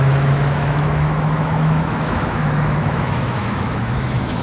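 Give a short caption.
Chevrolet V8 with Flowmaster mufflers idling with a steady low rumble.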